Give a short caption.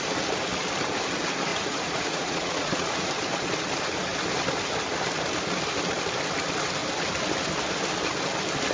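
Water gushing from a pipe into a concrete hatchery pond, splashing steadily with an even rush of water.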